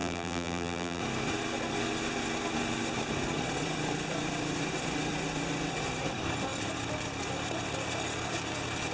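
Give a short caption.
Small gasoline engine of a cart-mounted pressure washer running steadily under load, with the hiss of the high-pressure water spray.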